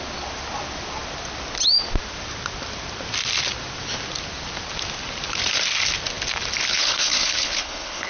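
A hand rummaging among dry twigs and loose stones on the ground, making scratchy rustling and scraping in irregular bursts that are thickest in the second half. Earlier there is one sharp click and a brief high chirp.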